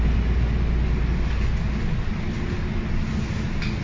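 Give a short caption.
MAN A95 double-decker bus with a ZF EcoLife automatic gearbox, heard from the upper deck while driving.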